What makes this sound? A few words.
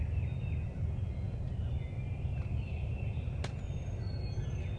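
turkey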